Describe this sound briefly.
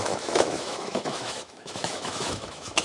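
Latex balloons being handled and pushed against one another and the foil balloon: irregular rubbing and crackling with a few sharp clicks.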